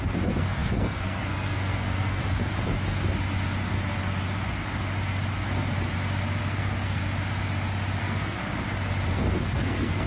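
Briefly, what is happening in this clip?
Caterpillar 345C L hydraulic excavator's diesel engine running steadily while the boom and bucket are worked, with occasional knocks and clunks as the arm moves.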